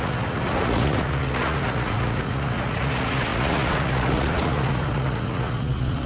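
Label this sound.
motor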